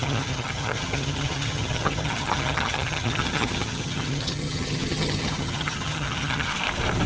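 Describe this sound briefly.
Mountain bike running fast downhill over a gravel track strewn with dry leaves: a steady rush of wind buffeting the microphone and tyre noise, with constant small knocks and rattles as the bike bounces over the rough ground.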